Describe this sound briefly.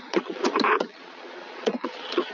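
Typing on a computer keyboard: an irregular run of key clicks.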